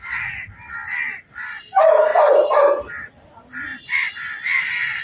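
Crows cawing: a run of short, harsh caws about twice a second, the loudest a little over one and a half seconds in.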